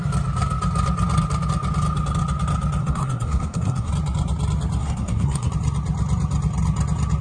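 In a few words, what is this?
car engine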